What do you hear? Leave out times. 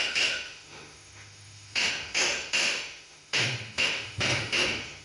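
Hammer striking an aluminium window profile.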